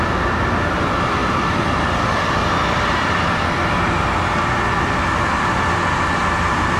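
Running condenser water pumps and their electric motors, a steady, even machine noise with a constant low hum.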